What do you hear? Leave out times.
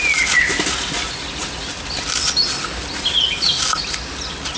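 Knife cutting vegetables on a wooden log board: irregular sharp clicks as the blade strikes the wood, with birds chirping now and then.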